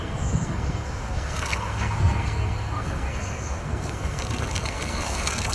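River water running and sloshing as a landing net and a hooked grayling move in the shallows, with a few small splashes over the steady flow.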